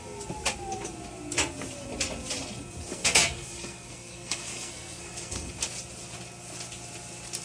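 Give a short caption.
209 series 1000 subseries electric train's traction motors whining downward in pitch as it brakes to a stop, with a few sharp clicks.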